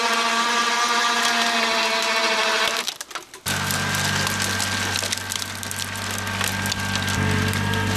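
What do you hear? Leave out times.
A chainsaw revving up and down as it cuts dead wood.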